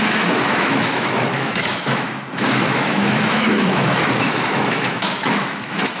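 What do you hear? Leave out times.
Automatic paint brush head assembly machine running.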